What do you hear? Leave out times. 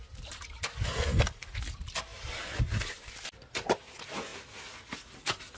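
A narrow spade digging into wet, gravelly mud: repeated irregular scrapes and crunches as the blade cuts and grinds through grit and stones.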